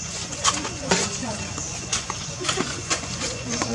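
Scattered sharp clicks and taps, about six over the few seconds, over faint background voices.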